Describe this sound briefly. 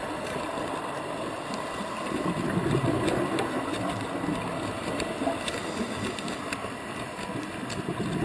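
Muffled underwater sound through a diving camera housing.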